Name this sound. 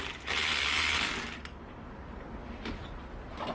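power tool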